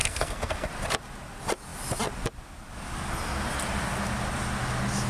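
A few light knocks, then a motor vehicle's engine hum that grows louder over the last couple of seconds.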